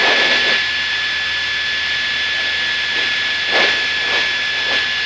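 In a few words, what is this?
light aircraft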